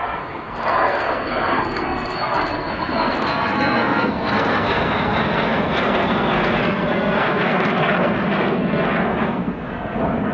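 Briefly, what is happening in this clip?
Twin Pratt & Whitney PW545B turbofans of a Cessna Citation 560XLS climbing out after takeoff.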